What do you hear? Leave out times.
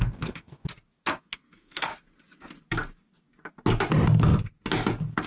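Plastic cartridge display board being handled, with irregular knocks and clatter as brass rounds are pushed out of its clips and tip over inside the case.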